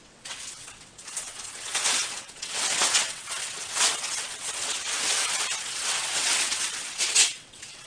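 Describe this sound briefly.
Crinkling and rustling of paper and plastic packing as a folded, embroidered dress is pulled out and unfolded by hand.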